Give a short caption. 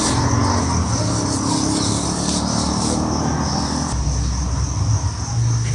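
Steady trilling of insects in the background, with rustling from plastic grafting tape being wrapped around a cleft graft on a seedling.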